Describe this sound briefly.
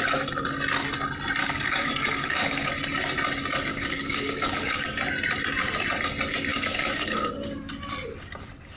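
Wire whisk beating runny cake batter in a metal bowl: fast continuous strokes with rapid clinks and scrapes of the wires against the bowl, to blend the sugar into the batter.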